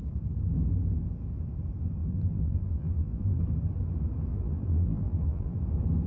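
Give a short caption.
Cabin sound of an Emirates Airbus A380's takeoff roll, heard from a window seat over the wing and main landing gear: the jet engines at takeoff power and a heavy, steady runway rumble from the wheels.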